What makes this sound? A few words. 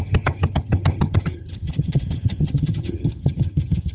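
massage tapping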